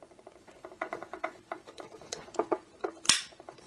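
Wildey Survivor pistol grip panel being slid onto its stainless steel frame: a run of small clicks and rattles of the panel and its metal clip against the frame, then one louder snap with a brief scrape a little after three seconds in as the grip slides into place.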